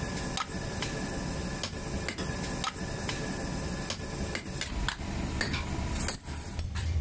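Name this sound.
hammer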